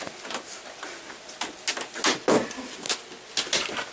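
Scattered light knocks and clicks, the sharpest two a little after two seconds in, over quiet room tone.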